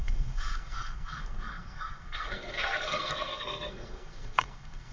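Wild turkey gobbler gobbling: a rapid, rattling gobble lasting about two seconds, starting a little over two seconds in, after a quick series of short calls in the first second or so.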